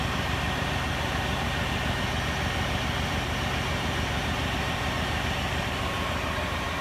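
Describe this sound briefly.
Boxford A Mk 1 lathe running steadily under power, driven through a V-belt and step pulleys by a permanent-magnet DC treadmill motor on a PWM speed controller, with the spindle turning at about 720 rpm on the slower motor pulley.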